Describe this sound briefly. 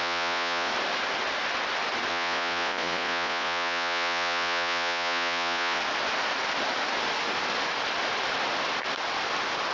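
Steady rain falling, an even hiss.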